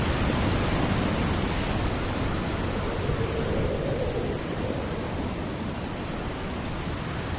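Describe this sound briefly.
Steady rushing roar of waterfalls.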